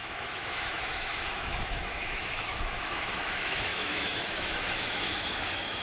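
GWR Hall class two-cylinder 4-6-0 steam locomotive 6989 Wightwick Hall pulling its train of coaches away: a steady rushing roar of exhaust and rolling stock, with a few louder beats about one and a half to two and a half seconds in. A thin, steady high squeal joins about three and a half seconds in.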